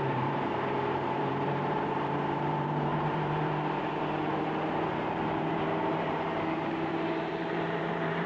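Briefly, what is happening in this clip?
CNC plasma cutting table cutting sheet metal: the steady hiss of the plasma arc and its air.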